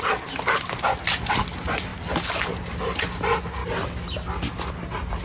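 A Rottweiler making short, faint whines among scattered footsteps and rustling.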